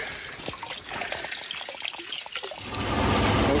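Water running in a levada irrigation channel, faint at first. About three seconds in, a louder, steady low rushing noise sets in.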